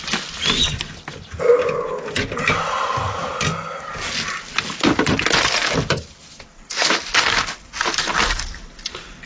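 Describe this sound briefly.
Scattered clicks, taps and knocks of hands and a tool working wire terminals and connectors on a furnace control board.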